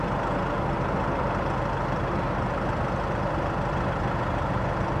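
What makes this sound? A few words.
engine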